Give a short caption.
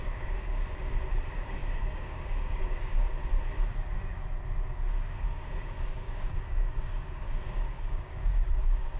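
Wind buffeting the GoPro's microphone while a road bike rolls along an asphalt path, a steady rumbling rush of wind and tyre noise.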